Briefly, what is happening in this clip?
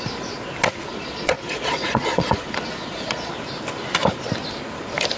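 A large knife chopping a plucked duck into pieces on a thick wooden chopping block: sharp, irregular chops, sometimes two or three in quick succession, with short pauses between.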